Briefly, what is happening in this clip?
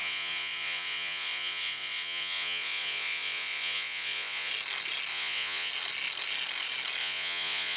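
Angle grinder with an abrasive disc grinding a steel kukri blade, a steady high hiss of disc on metal.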